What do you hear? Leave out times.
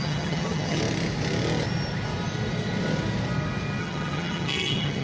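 Steady street traffic noise.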